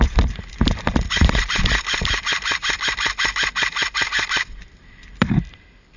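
Airsoft electric rifle firing a long full-auto burst: an even, rapid rattle of about eight shots a second that stops abruptly, followed a little later by one single sharp click. Before the burst, heavy thumps of the player moving through the grass.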